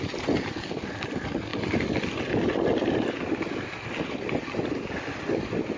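Wind rushing over the microphone while a bicycle rides along a sandy dirt track, with irregular knocks and rattles from the bike jolting over the bumps, loudest about two and a half seconds in.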